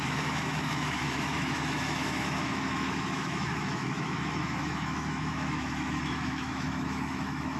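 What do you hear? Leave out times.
Shantui SD16 crawler bulldozer's diesel engine running steadily as it pushes earth.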